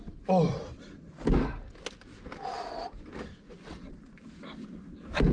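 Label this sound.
axe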